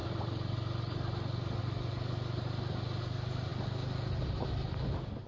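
Motorcycle engine running steadily while riding. The sound cuts out abruptly near the end.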